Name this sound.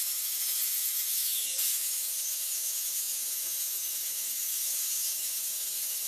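welder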